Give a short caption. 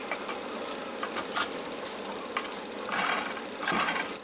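Hand-assembly noises while the band saw's motor is fitted onto its mounting plate: light clicks and a rubbing scrape as the rubber seal and armature are pressed into place.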